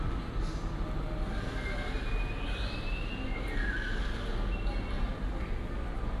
Rome, Roma Trastevere station - platform 2
(binaural) train arriving, idling and departing on one pair of tracks. second train only passing on the other side. their hum makes a storm of pulsing, bleeping sounds. announcements about delayed trains and sound coming form a cafe on the other side of the tracks